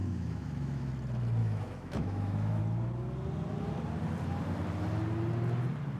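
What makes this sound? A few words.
car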